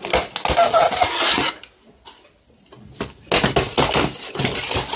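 A cardboard box handled by hand: rubbing, scraping and small knocks of the packaging, in two spells with a short quiet pause between them.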